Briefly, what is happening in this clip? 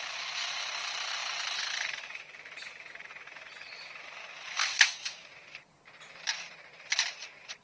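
Superb lyrebird mimicking machinery.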